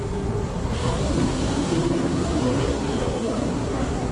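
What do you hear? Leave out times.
Surf washing up and draining back over the sand close by, with wind buffeting the microphone as a low rumble.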